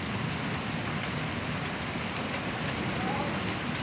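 Steady rain falling on pavement and grass during a hailstorm, an even hiss.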